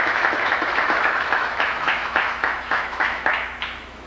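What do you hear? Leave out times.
Audience applauding by hand.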